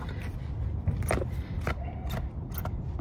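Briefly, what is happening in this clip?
Hoof knife paring the sole and frog of a horse's hoof: short, irregular scraping cuts, over a low steady background rumble.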